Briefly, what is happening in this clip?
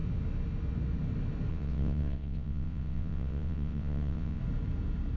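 Steady low road rumble of a vehicle driving through traffic, heard from the moving vehicle.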